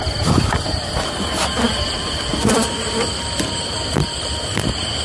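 Crickets trilling steadily in a high, even drone, broken by four sharp clicks or knocks. The loudest knock comes about four seconds in.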